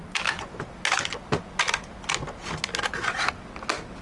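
Irregular plastic clicks and taps as AA batteries are pressed into the spring contacts of an RC transmitter's battery holder and the plastic battery cover is fitted, with a sharp click just before the end.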